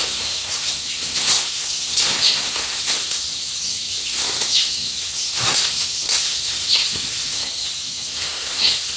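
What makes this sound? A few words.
footsteps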